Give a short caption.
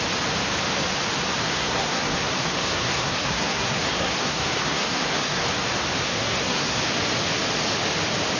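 Steady rushing of a waterfall, an even hiss of falling water with no change.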